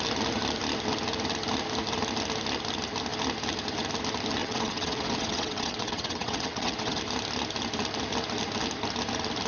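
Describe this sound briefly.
Pro stock 4x4 pulling truck's engine, in an old Chevrolet pickup, running steadily at low revs.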